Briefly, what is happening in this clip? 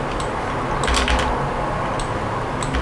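Scattered clicks and taps of a computer keyboard and mouse over steady low background noise: a few isolated clicks.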